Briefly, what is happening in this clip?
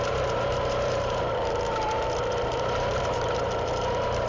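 Herald Classic motorcycle engine running at steady low revs with a steady whine, under a constant patter of small clicks and rattles as the bike rolls slowly down a rocky track.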